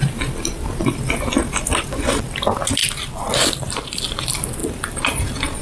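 Close-up eating sounds: chewing a mouthful of burrito with scattered small mouth clicks. A little over two and a half seconds in comes a big bite into the flour-tortilla burrito, a sharp click followed by a short noisy rush.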